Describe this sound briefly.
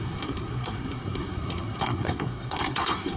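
Small metallic clicks and taps of a screwdriver working the worm-gear hose clamp on a Jeep's turbo intake hose. They come scattered.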